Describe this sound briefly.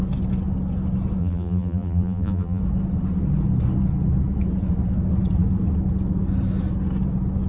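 Steady low hum of a car idling, heard inside the cabin, with chewing and a few short crunches as crispy fried chicken is eaten by hand.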